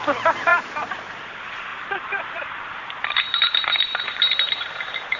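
Muffled, narrow-band sampled scene with a hissy background and short voice fragments, then a quick run of clinking clicks lasting about a second and a half, starting about three seconds in.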